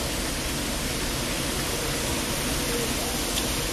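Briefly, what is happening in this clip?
Steady wind noise among tall bamboo: an even rushing hiss that does not let up.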